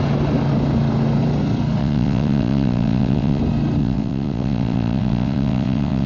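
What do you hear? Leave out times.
Tracmaster 740 two-wheel tractor's engine running steadily under load as it drives a 75 cm power harrow through tilled soil.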